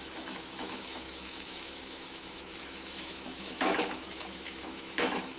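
Freshly flipped onion podi dosa sizzling in oil on a tawa, a steady hiss as its second side fries. A steel spatula knocks against the pan twice, about three and a half and five seconds in.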